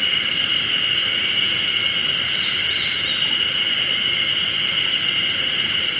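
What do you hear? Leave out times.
Summer mountain-forest ambience: a steady, high-pitched chorus of insects.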